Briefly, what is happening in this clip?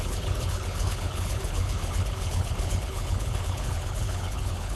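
Carbureted small-block Chevy V8 idling steadily, its hydraulic lifters freshly lashed and the valvetrain running quietly without ticking.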